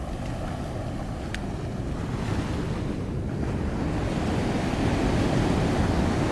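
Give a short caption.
Small surf breaking and washing up a sandy shore, the rush swelling and ebbing in slow waves, with wind buffeting the microphone.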